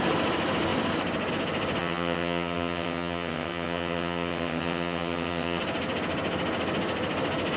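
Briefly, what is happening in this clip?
Mobile stone crushing and screening plant running: a steady, dense machinery drone of engines, conveyors and the vibrating screen.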